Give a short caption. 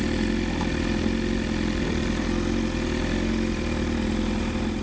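Motorcycle engine running over a steady low rumble.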